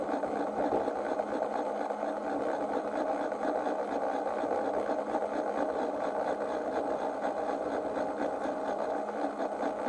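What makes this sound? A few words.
miniature train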